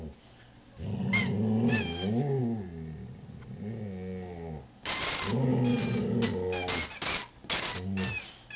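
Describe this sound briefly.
A boxer dog grumbles and growls in long, wavering bouts, his 'talking', while chewing a plush squeaky popcorn-box toy.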